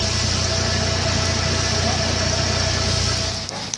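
A steady engine-like rumble with a hiss over it and a faint steady tone. It cuts off abruptly near the end.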